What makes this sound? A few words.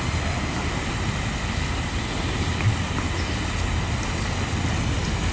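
sprinkler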